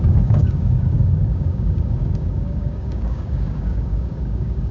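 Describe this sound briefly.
In-cabin rumble of a Maruti Vitara Brezza slowing to a stop, the engine near idle. The low road and engine noise fades steadily as the car slows.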